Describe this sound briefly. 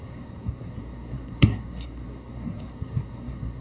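Scattered small clicks and taps of a screwdriver and plastic parts as a Thermacell mosquito repeller's plastic housing is handled and screwed back together.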